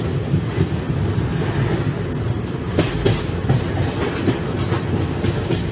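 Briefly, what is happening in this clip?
Express passenger train running steadily, its wheels rumbling with a continual clickety-clack of clicks over the rail joints, heard from inside a coach at the window.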